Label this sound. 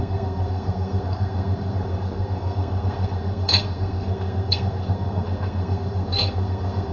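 spoon and bowl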